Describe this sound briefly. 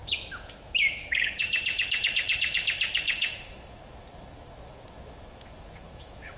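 Common nightingale singing two phrases.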